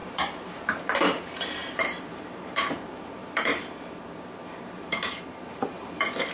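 Metal fork clinking against dishes while breaded chicken pieces are turned: about nine sharp, irregular clinks.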